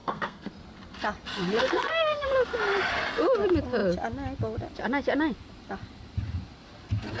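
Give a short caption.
Voices talking.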